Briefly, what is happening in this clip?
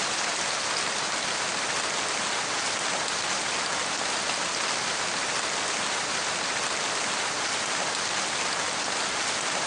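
Heavy rain falling steadily, an even, dense hiss without let-up.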